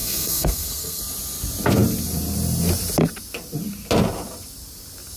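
Handling noise from a phone being carried and propped up: four sharp knocks and clunks about a second apart, with rustling between them.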